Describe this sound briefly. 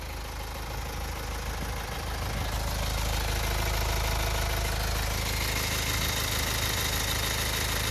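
Hyundai Santa Fe engine idling steadily, heard up close in the open engine bay.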